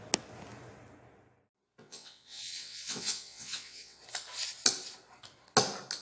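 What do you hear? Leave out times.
Kitchen handling noise from gloved hands working at a counter: irregular bursts of plastic crinkling and rustling with sharp taps and knocks, over a faint steady low hum.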